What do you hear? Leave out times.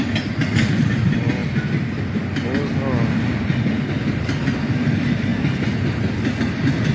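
Double-stack intermodal freight train rolling past, the loaded container well cars rumbling and clattering steadily over the rails.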